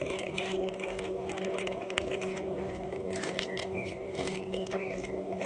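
Small irregular clicks and rustling as a plastic toy figure and its wrapping are handled, over a steady low hum.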